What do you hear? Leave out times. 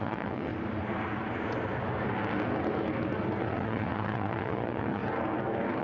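Loud, steady jet noise from a Saab JAS 39 Gripen fighter's single Volvo RM12 turbofan as the jet climbs straight up and away.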